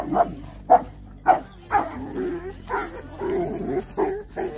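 Dogs barking repeatedly, about eight sharp barks with rougher sounds between them, in a tense standoff between leashed dogs and a stray whose hackles are up.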